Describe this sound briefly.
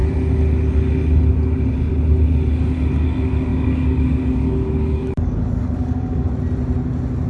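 Wind rumbling on the microphone over open water.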